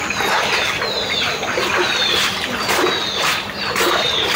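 Ducklings peeping: faint, high, short falling calls repeated a few times a second.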